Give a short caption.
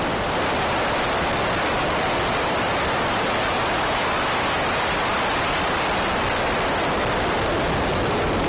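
Rally car driven hard along a tarmac special stage, heard from inside the cabin: engine and tyre and road noise blending into a loud, steady roar.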